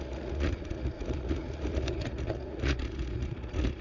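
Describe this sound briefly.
Wind buffeting a handlebar-mounted action camera's microphone, with low road rumble and scattered clicks and knocks from a road bicycle riding on tarmac.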